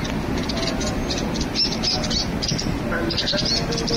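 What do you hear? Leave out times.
House sparrows chirping, many short high chirps in quick runs.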